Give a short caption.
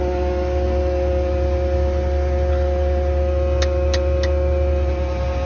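Bay-Lynx volumetric concrete mixer running steadily while producing a dry mix: a low engine rumble under a steady mechanical whine.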